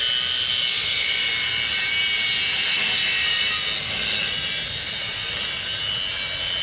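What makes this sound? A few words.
angle grinder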